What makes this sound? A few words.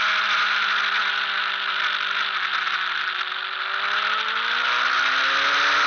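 motorcycle engine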